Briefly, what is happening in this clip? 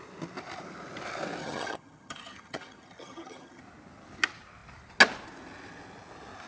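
Skateboard on concrete: wheels rolling with a steady hiss, broken by sharp clacks of the board.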